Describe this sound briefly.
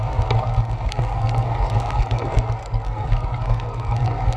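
Steady low rumble of a bicycle rolling over wet pavement in the rain, picked up through a handlebar-mounted GoPro Hero 4 in its waterproof housing, with many small ticks scattered throughout.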